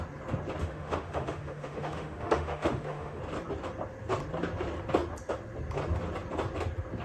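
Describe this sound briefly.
Hoover H-Wash 350 front-loading washing machine tumbling a load of wet towels during its Cotton 60° wash: a low rumble from the turning drum, with uneven soft thuds as the towels drop, over a faint steady hum.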